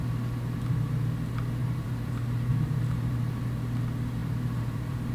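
Steady low background hum, with a few faint clicks about one and a half seconds in.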